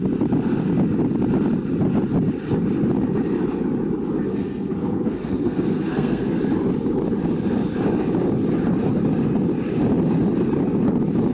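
Airbus A320 airliner on final approach with gear down, its jet engines making a steady, loud rushing drone as it passes.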